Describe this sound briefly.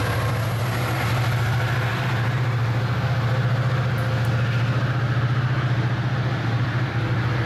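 A Metrolink commuter train's MP36PH-3C diesel locomotive goes by close, its engine a steady low drone over rolling wheels and rail noise.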